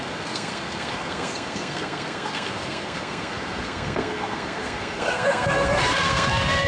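Domestic chicken calling: a long drawn-out call in the last two seconds, over a faint outdoor background. A single knock comes about four seconds in.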